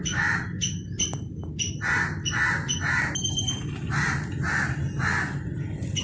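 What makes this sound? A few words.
crow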